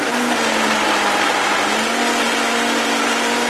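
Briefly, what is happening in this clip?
High-speed countertop blender running full of leafy greens, with a tamper pushed through the lid. Its motor whine starts rough as the chunks break up, settles to a steady pitch.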